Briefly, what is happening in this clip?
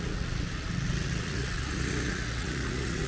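A road vehicle's engine running steadily.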